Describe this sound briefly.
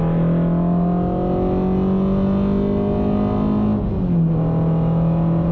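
Modified Peugeot 106 Quicksilver's four-cylinder engine heard from inside the cabin under hard driving.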